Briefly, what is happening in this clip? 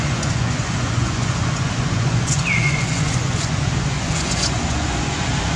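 Steady outdoor rumble, like wind on the microphone or distant traffic.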